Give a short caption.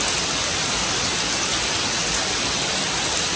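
Steady rain falling on a pond and surrounding foliage, with now and then a sharper tick of a single drop landing close by.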